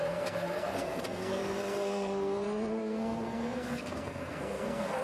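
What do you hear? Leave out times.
Rally cars' engines at race speed, several at once, revving and climbing in pitch through a corner.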